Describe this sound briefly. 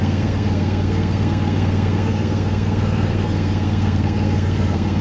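Honda Africa Twin's parallel-twin engine running at a steady note while riding a dirt track, with steady wind and road noise behind it.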